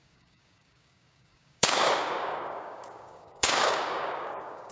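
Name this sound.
pistol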